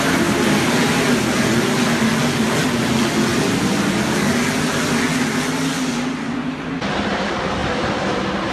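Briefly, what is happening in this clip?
Winged sprint cars racing on a dirt oval, their V8 engines running hard at high revs.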